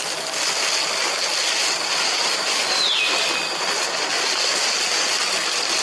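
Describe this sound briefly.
Outdoor forest ambience.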